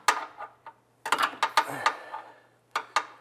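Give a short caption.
Ratchet turning the crankshaft bolt through an 18 mm socket, its pawl clicking in short runs with metal clinks between strokes, as a stretch-fit serpentine belt is walked onto the crank pulley with an installation tool. The clicks come in clusters.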